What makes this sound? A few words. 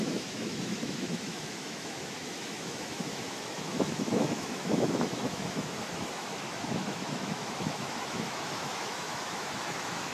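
wind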